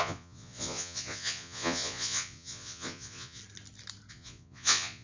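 Foil booster pack wrapper crinkling and tearing as it is opened: a run of small, quick crackles with one louder crackle near the end.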